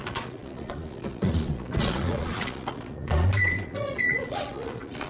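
Electric range's control panel beeping as the oven timer is set: two short, high single-pitch beeps about half a second apart, a little after the middle. A couple of sharp knocks come before them.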